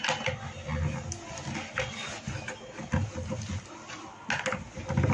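Scattered light clicks and taps of a screwdriver tip and fingers against the metal and plastic housing of an Ametek two-stage vacuum motor, working at the carbon brush holder. The motor is not running.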